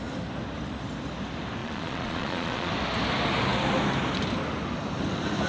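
A car passing close by on the road, its tyre and engine noise swelling to a peak about halfway through and then easing off, over general street traffic noise.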